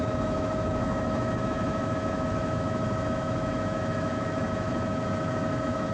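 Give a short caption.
Helicopter engine and rotors running steadily in flight, heard from inside the cabin: a constant low rumble with a steady two-note whine over it.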